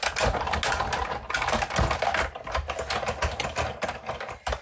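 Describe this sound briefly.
Hand-cranked roller die-cutting machine being turned, with a rapid run of clicks and crunches as the plate sandwich is rolled through and the die cuts the cardstock.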